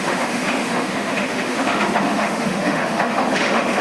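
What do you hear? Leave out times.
A large excavator's diesel engine working under load while it drags a stripped excavator undercarriage, the steel tracks grinding, scraping and clanking over gravel.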